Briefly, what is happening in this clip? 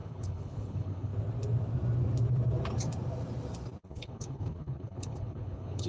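Inside a semi-truck cab.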